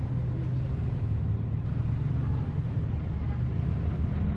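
Diesel-electric locomotive of a KAI passenger train approaching on the track, its engine running with a steady low drone.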